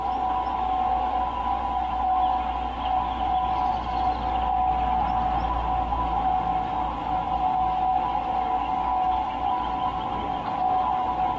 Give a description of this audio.
Vibrations in solids can be pickup by a contact microphone. Here the vibrations in the metal pipe caused by flowing water are heard.